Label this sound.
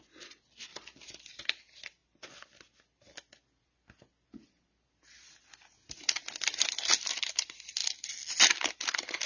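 card pack wrapper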